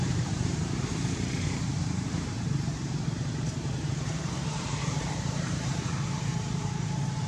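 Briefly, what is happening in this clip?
Steady low motor hum under a constant background hiss.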